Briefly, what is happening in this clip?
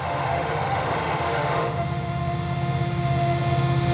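FEC diesel locomotives approaching and sounding the horn for a grade crossing.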